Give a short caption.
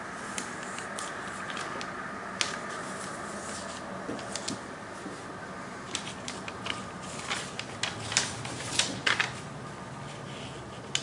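A sheet of origami paper being handled and folded.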